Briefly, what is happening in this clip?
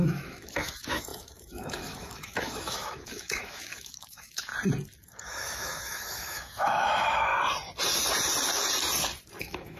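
Close-up mouth sounds of a person eating saucy instant noodles with chopsticks: soft clicks and wet stirring.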